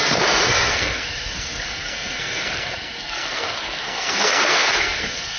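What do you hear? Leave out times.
Small waves lapping onto a shallow sandy shore.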